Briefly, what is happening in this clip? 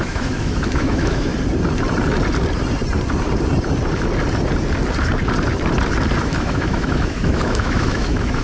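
Mountain bike descending a dry dirt trail at speed: tyres rolling and crunching over the dirt, the bike rattling over bumps, and wind rushing over the camera microphone.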